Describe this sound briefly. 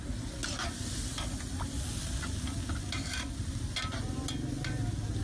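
A metal ladle stirring julienned carrot strips frying in oil in a large aluminium pot, with a sizzle and sharp scrapes and clinks where the ladle hits the pot. A steady low rumble runs underneath.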